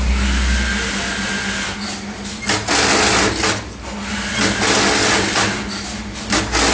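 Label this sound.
sewing machine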